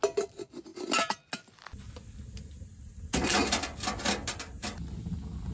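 Blue enamelware percolator coffee pot being handled: sharp metal clinks as its parts are fitted together near the start, then a cluster of clattering knocks a couple of seconds later as it is set down on a steel wood stove's top. A steady low background noise runs underneath after the first two seconds.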